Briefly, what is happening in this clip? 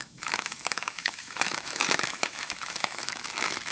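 Clear plastic bag crinkled close to the microphone: a dense run of sharp crackles.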